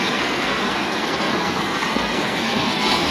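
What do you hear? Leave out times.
Strong sea surf breaking on and washing over rocks: a continuous rush of water with several louder surges as bigger waves break.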